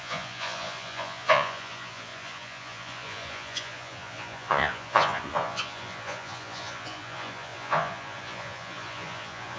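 A few light taps and clicks of hands working at a wooden cutting board while wontons are folded, two close together about halfway through, over a faint steady hum.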